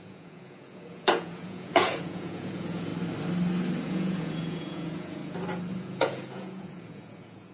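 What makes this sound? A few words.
plate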